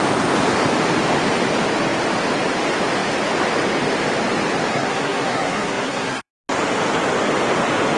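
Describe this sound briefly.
Steady rushing of sea surf breaking along the shore.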